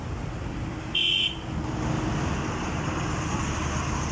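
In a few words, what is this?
excavator engine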